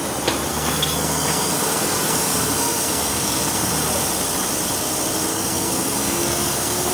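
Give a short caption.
Cabin noise of a Volvo B6BLE single-deck bus.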